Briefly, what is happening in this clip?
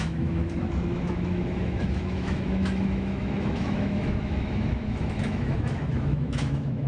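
EN71 electric multiple unit pulling away, heard from inside the carriage.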